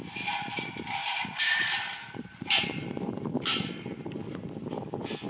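Sharp metallic clanks, three of them about a second apart, from steel livestock yard panels being bumped. Under them is a busy patter of sheep's hooves and a dog's feet on dirt.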